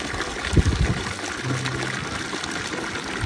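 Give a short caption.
Water from a garden hose pouring and splashing into a plastic tub partly filled with water.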